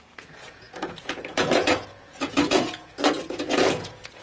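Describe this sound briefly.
Irregular clicks, scrapes and light metallic clatter of pliers and sheet-metal parts as a microwave oven's high-voltage wiring is worked loose.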